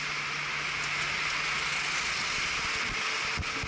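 Go-kart running noise heard from on board: a steady low hum under a dense rushing noise, the hum fading about halfway through, then two low thumps near the end.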